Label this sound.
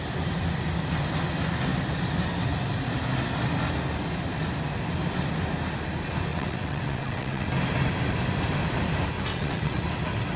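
freight train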